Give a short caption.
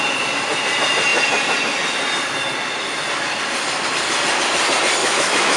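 Florida East Coast Railway freight train of intermodal container cars rolling past: a steady rumble and rattle of steel wheels on rail, with clicking over the rail joints and a faint high-pitched wheel squeal.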